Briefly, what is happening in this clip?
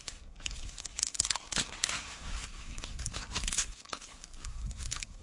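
Dry crinkling and crunching rustles.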